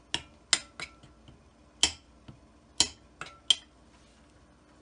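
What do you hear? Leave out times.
A metal spoon striking the bottom of a glass mixing bowl in about eight irregular, sharp clinks, some ringing briefly, as it crushes a chicken stock cube into pieces.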